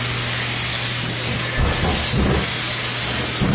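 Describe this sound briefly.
Steady hiss over a low hum.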